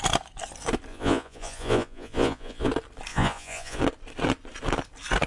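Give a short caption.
Clear ice sticks being bitten and chewed, a continuous run of sharp cracks and crunches, recorded close up on a clip-on microphone.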